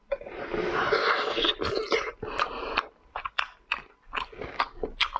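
A long wet slurp as braised snail meat is sucked out of its shell, followed by close-miked chewing with a run of sharp mouth clicks and lip smacks.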